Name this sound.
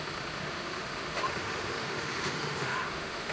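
tow truck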